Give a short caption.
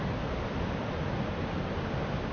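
Steady rush of falling water from a waterfall.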